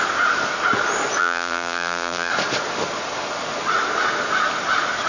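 Harsh animal calls repeated about twice a second, in two runs with a pause of about a second between them.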